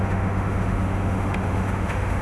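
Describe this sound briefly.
1964 Bentley S3 Continental's 6.2-litre V8 running at low revs, heard from outside the car as a steady low rumble.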